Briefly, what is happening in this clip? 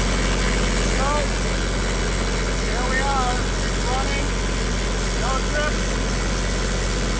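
12 kW Northern Lights diesel generator running steadily, heard close up beside its newly replaced raw water pump.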